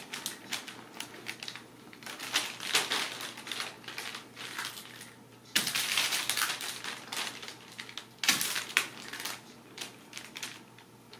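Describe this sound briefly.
Ragdoll kittens scampering and pouncing on a sheet of brown kraft paper, the paper crackling and rustling in irregular bursts.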